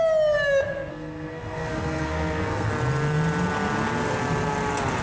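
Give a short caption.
Fire engine siren sounding in quick, repeated falling sweeps.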